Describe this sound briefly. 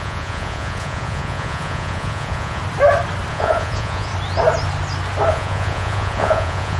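Steady rain falling.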